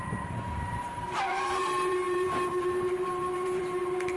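A loud, sustained horn-like blare of several held pitches, shifting to a lower, fuller chord about one and a half seconds in.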